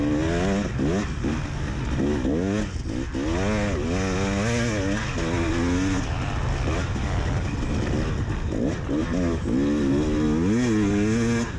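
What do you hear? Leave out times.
2017 KTM 300XC's 300 cc two-stroke single-cylinder engine revving hard and easing off over and over as the dirt bike is ridden at race pace through sand.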